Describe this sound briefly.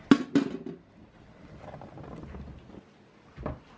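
Clinks and knocks from handling a large glass pickling jar and its metal lid, scattered through.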